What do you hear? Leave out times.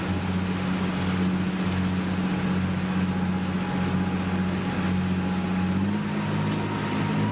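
Boat engine running steadily under way, with a steady low hum.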